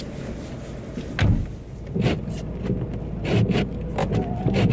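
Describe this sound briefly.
Car idling steadily.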